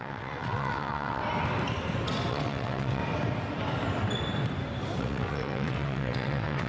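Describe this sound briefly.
Basketball dribbled and bouncing on a hardwood gym floor during a children's game, with many voices from players and spectators echoing in the hall.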